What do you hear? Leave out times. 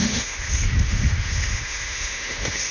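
A knife cutting kernels off an ear of fresh sweet corn onto a wooden cutting board in repeated downward strokes, over a low, uneven rumble.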